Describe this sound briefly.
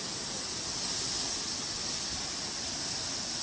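Swat River in flash flood: muddy floodwater rushing and churning in a steady, unbroken noise.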